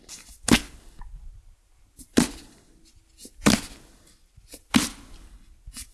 book grabs
Throwing and picking up a book a bunch of times